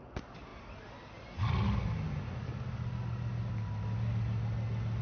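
Bugatti Veyron's 8.0-litre quad-turbo W16 starting up about one and a half seconds in: a sudden loud burst that briefly rises in pitch, then settles into a steady idle. A single sharp click comes just before it.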